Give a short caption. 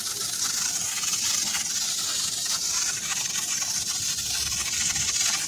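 Hand-pumped pressure foam sprayer spraying soapy snow foam onto a car's windows, its bottle pumped up hard beforehand. It gives a steady hiss of air and foam from the nozzle.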